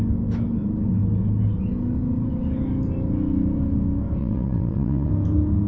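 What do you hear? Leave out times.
Siemens Combino tram pulling away.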